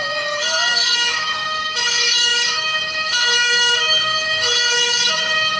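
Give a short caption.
Emergency vehicle's siren sounding a two-tone call, switching back and forth between a lower and a higher pitch and growing steadily louder.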